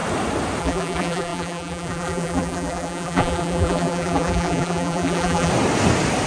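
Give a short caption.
Sea waves washing onto a beach, the surf swelling and easing.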